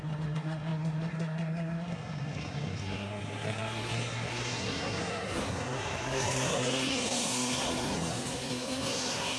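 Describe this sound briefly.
Pro Stock turbo-diesel pulling tractor running under full load down the pulling track.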